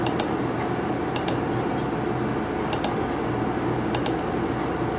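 Computer mouse button clicked four times, each click a quick double tick of press and release, over a faint steady hum.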